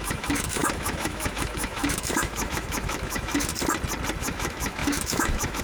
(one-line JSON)
{"title": "Back Ln, York, UK - Ryedale Show ... static engine ...", "date": "2017-07-25 12:20:00", "description": "Static engine ... pre WW1 Amanco open crank hit and miss general machine ... used to power farm machinery or as a water pump ...", "latitude": "54.25", "longitude": "-0.96", "altitude": "50", "timezone": "Europe/London"}